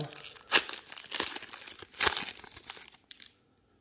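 A trading-card pack wrapper being torn open and crinkled by hand: a run of irregular sharp crackles that thins out and stops about three and a half seconds in.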